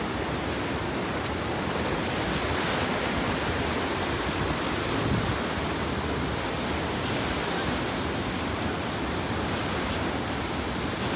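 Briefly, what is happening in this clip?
Steady rush of ocean surf breaking on the reef and seawall and washing up the beach, with some wind on the microphone.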